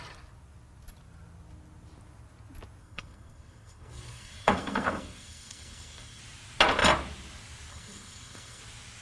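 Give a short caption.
Power wrench on a long extension loosening the 15 mm fuel-tank strap fasteners.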